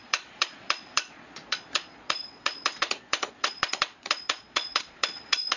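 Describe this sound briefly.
Metal hammer tapping on the hard, charred shell of a fire-roasted stuffed coconut to crack it open.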